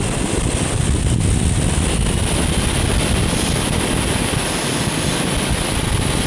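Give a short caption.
Powered parachute trike flying low on approach: its engine and propeller run behind the seats under wind buffeting the microphone.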